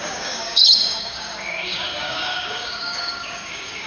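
Caged rainbow lorikeet calling: one short, piercing shriek about a second in, the loudest sound, followed by thinner high rising calls. Voices murmur in the background.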